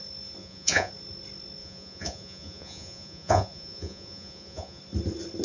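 A few faint, scattered soft taps and knocks as tomato quarters are dropped into a plastic blender chopper bowl, the loudest a little past halfway.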